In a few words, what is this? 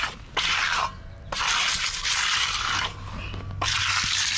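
concrete trowel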